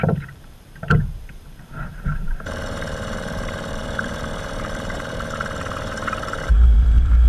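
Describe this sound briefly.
Knocks and bumps on a rowboat's hull.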